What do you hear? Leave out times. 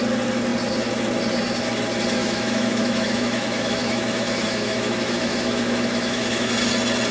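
Bandsaw running unloaded with a steady electric-motor hum while its upper-wheel tracking is set so the blade rides toward the back of the wheel.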